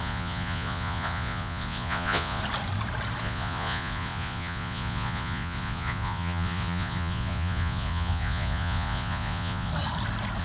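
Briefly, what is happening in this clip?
Water trickling and running into a culvert that is being cleared of beaver-dam sticks and mud, with a few sharp clicks of sticks being handled. A low rumble comes and goes underneath.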